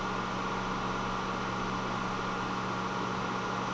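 Steady, even hum of machine-shop equipment running, with a constant low drone under a higher whine.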